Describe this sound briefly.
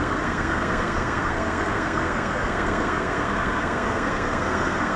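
Steady road, tyre and engine noise heard inside a Lotus Elise's cabin as it drives along at an even pace.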